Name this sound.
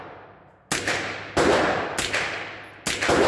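rifle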